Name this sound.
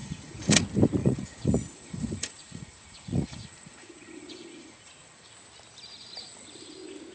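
pigeon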